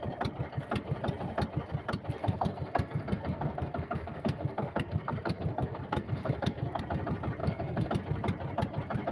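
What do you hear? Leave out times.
Small boat engine running steadily with a rapid, even beat.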